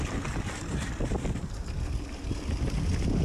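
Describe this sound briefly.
Wind buffeting the action camera's microphone as a Kona Process 153 DL full-suspension mountain bike runs down a narrow dirt singletrack, with tyre rumble and rattling knocks from the bike over rough ground.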